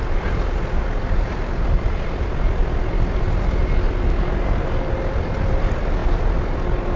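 A ship passing close by, heard as a steady low rumble with wind buffeting the microphone and faint steady engine tones coming through.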